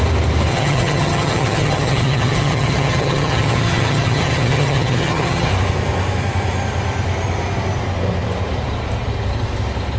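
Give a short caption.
Caterpillar C13 diesel engine of a NABI 40-SFW transit bus running under load, heard from the back seats close to the rear-mounted engine.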